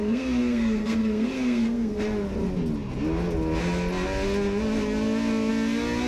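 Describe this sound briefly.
Honda Civic race car's four-cylinder engine at high revs, heard from inside the cockpit.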